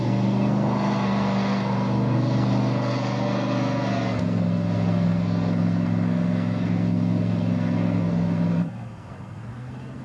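Buick V8 engine of the McLean monowheel running at a steady speed, its pitch stepping down slightly about halfway through. Its level drops suddenly about eight and a half seconds in.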